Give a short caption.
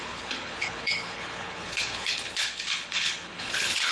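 Ice cubes being dropped into a glass tumbler, clinking against the glass and each other in a quick irregular series, several hits leaving a short glassy ring.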